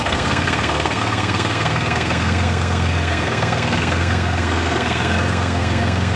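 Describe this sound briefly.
Arctic Cat Prowler 700 XTX UTV engine running steadily at low speed.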